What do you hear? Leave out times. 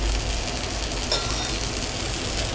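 Corn dosa batter frying in oil on a hot dosa tawa: steady sizzling, with a couple of faint clicks.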